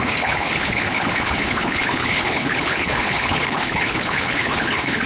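Water trickling steadily, an even splashing hiss with no let-up.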